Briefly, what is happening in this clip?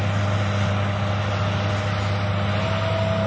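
John Deere S780 combine harvester running at work: a steady low diesel drone under a constant mechanical whine.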